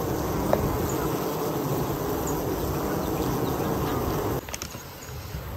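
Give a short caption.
Honeybees buzzing at a hive entrance: a steady hum of many bees flying around the landing board as foragers start leaving the hive again.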